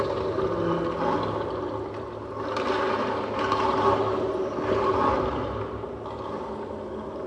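Double bass drones layered through a loop pedal: sustained low tones held steady under a hissing wash that swells up twice in the middle.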